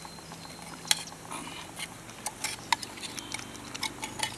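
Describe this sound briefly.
A metal spoon scraping and tapping against a small metal camping pot as diced bacon is scraped out into a pot of soup.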